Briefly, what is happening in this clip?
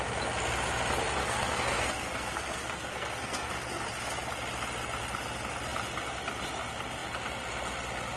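Diesel engine of earthmoving machinery running steadily.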